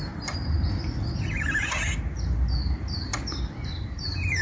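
Small birds chirping outdoors, with a quick run of short repeated chirps, about four a second, in the second half, over a low outdoor rumble and a couple of faint clicks.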